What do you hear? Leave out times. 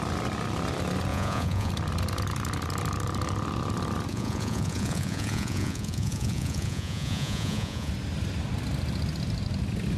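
A procession of cruiser motorcycles riding past one after another: a continuous deep engine rumble, with each bike's engine note swelling and sweeping in pitch as it revs and passes close by.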